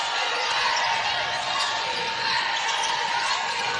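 Basketball game sounds in an arena: a ball being dribbled on the hardwood court over a steady murmur of crowd voices.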